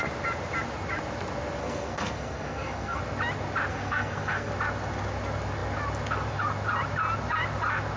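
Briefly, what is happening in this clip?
A flock of wild turkeys calling.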